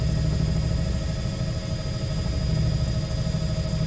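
Helicopter engine and rotors running steadily: a strong low rumble with a faint, high, steady whine above it.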